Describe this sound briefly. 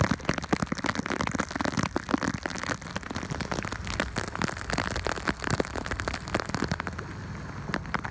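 Heavy tropical downpour pelting the sea and a small boat's deck: a dense, steady hiss of countless drops.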